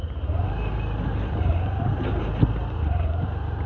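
Honda Dio scooter's single-cylinder engine running at low speed over a rough dirt track, with a heavy low rumble on the microphone. A faint tone rises and falls about once a second, and there is a single knock about two and a half seconds in.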